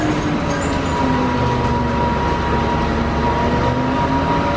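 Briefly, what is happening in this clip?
Cabin sound of a 2006 Gillig hybrid transit bus under way, with a Cummins ISB 5.9L diesel and Allison EP40 hybrid drive: a steady engine drone and road noise under a whine whose pitch falls and rises again with the bus's speed.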